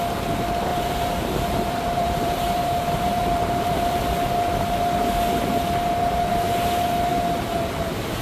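Regal motorboat running under way, a steady rush of engine and water with a steady whine over it that dips slightly in pitch about eight seconds in.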